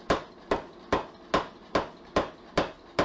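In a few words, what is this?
power hammer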